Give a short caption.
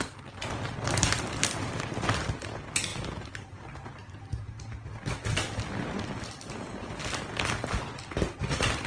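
Clear plastic wrapping crinkling and rustling as it is handled and pulled off a quilted latex mattress topper. The crackles are irregular.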